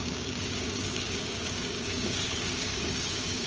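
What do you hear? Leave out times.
Fresh squid rings sizzling steadily in hot oil with sliced shallots and garlic in a nonstick wok, stirred now and then with a spatula.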